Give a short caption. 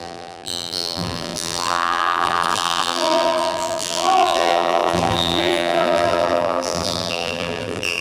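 Live basketball game sound in a reverberant gym: the ball bouncing on the court again and again, with players' indistinct shouting and calls.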